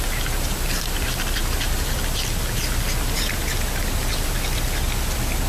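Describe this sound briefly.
Raccoon munching an apple: faint, irregular crunching clicks of chewing over a steady low background hum.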